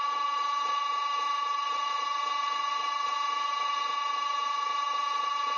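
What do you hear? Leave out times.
Vintage Karger lathe running under its VFD-driven motor while a centre drill cuts, with a steady high electrical whine of several pitches from the VFD and motor.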